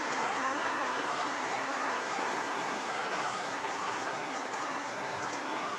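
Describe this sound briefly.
Steady outdoor background hiss with no siren sounding.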